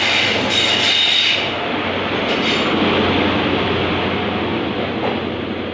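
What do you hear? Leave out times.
An LNER High Speed Train's Mark 3 coaches rolling past at the platform, with wheel and rail noise and a steady high hiss.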